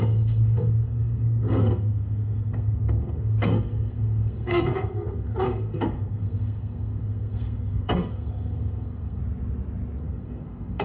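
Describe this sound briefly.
Steel axle shaft being slid into a Ford 9-inch rear axle housing.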